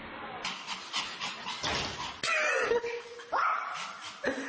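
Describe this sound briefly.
A small dog, a Pomeranian, barking several times in short barks.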